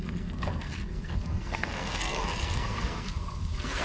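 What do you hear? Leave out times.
Wind rumbling on the microphone at the water's edge.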